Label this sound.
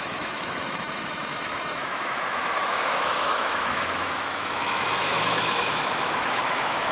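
traffic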